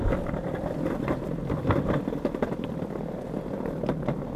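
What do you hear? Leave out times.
Pantheon Trip drop-through longboard's wheels rolling over brick block paving: a steady rumble broken by frequent sharp clacks.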